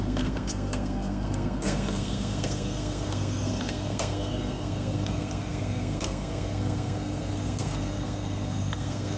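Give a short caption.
Steady low hum of a refrigeration compressor.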